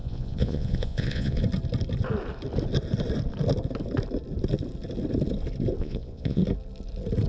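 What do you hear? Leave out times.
Muffled underwater sound picked up by a camera in a waterproof housing: a steady rumble with gurgling and scattered knocks.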